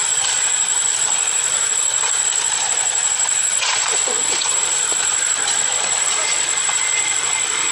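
Steady outdoor background hiss with a thin, high, steady tone above it, and one sharp click about three and a half seconds in.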